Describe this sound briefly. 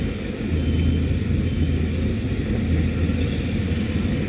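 Low rumble of wind and road noise from a moving Audi Q7 SUV, picked up by a camera mounted on the outside of the body beside a wheel, with the tyre rolling over the pavement.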